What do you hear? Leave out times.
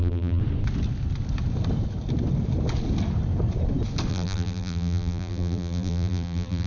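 Wind buffeting the microphone in a loud low rumble.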